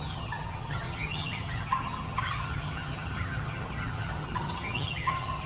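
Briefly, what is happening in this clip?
Wild turkey gobbling amid woodland birdsong.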